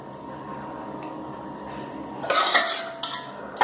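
Metal serving spoon scooping korma in a metal cooking pot, scraping softly and then knocking against the pot in about three sharp clinks in the second half.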